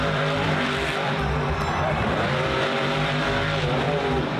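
Monster truck's supercharged V8 engine running at high revs, its pitch dipping and rising partway through.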